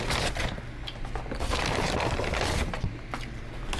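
Paper takeout packaging rustling and crackling as it is handled, with a louder burst of rustling about two seconds in.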